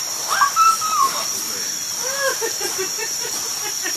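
Steady high-pitched chorus of insects, with a few short pitched calls rising over it about a second in and again near the middle.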